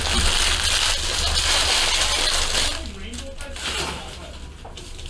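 Foil trading-card pack wrappers crinkling and tearing as packs are opened by hand, dense for about three seconds and then dying down to faint handling.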